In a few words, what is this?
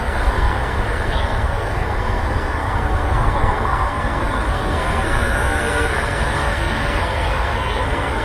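wind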